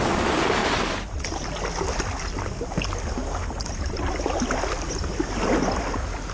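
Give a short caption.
Sea waves washing in and breaking, swelling and fading.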